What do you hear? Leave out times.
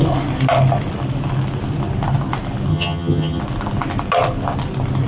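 Metal kitchen tongs clicking and scraping against a non-stick frying pan as shallow-fried cabbage rolls are lifted out, a handful of sharp clinks spread out over a low steady hum, with a faint sizzle of the oil.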